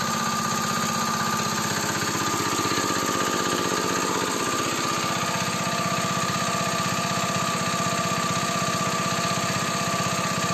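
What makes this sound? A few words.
diesel engine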